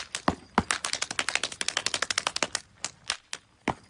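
A rapid series of sharp clicks or taps. It starts at a few a second, turns into a fast dense rattle about half a second in, and thins out near the end.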